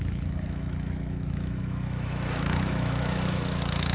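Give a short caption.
An engine running steadily at an even low pitch.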